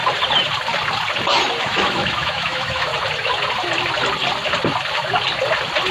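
Water trickling steadily at the edge of a pond, with a sharp click about one and a half seconds in and a fainter one near the end.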